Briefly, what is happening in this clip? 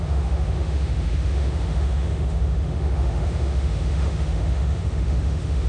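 Catamaran ferry's engines running under way with a steady deep rumble, its stern water jets churning the water.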